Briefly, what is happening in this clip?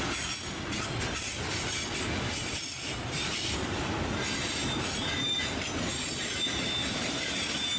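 Long freight train of boxcars and hopper wagons rolling past, a continuous rumble of steel wheels on rail with scattered clicks.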